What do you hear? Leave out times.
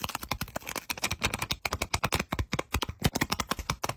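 Quick crackly clicks and snaps of stickers being peeled off a sticker sheet with tweezers.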